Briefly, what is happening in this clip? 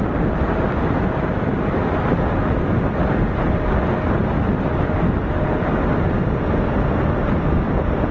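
Steady rush of airflow and propeller noise from a camera aboard an Eachine AtomRC Killer Whale twin-motor FPV plane in cruising flight, with a faint motor whine coming and going.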